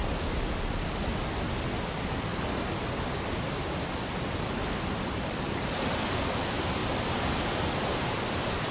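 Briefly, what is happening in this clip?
Waterfall pouring down a rock face: a steady, loud rush of falling water that cuts in suddenly.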